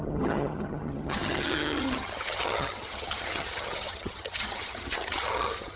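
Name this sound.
water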